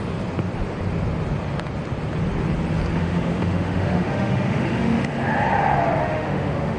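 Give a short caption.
A motor vehicle's engine running nearby.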